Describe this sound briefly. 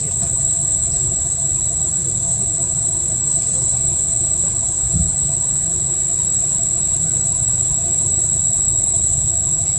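Steady high-pitched drone of insects, continuous with no pauses, over a low background rumble.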